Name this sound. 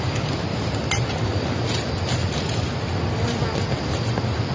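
fire striker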